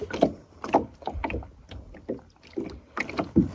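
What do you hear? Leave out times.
Water slapping against the side of a small boat, with scattered short knocks and clicks from hands working at the landing net and unhooking tools at the gunwale.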